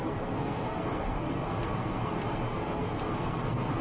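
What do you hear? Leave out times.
Steady road and engine noise inside a box truck's cab at highway speed, about 55 mph, with a faint steady hum and a few light ticks.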